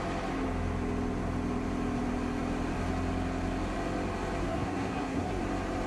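Ferrari 360 Modena's 3.6-litre V8 idling steadily at raised revs just after a cold start, heard from inside the cabin. It holds its revs cleanly, which the owner takes as the cold-start problem cured by cleaning the MAF sensors.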